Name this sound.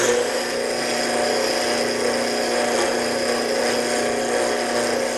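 bench grinder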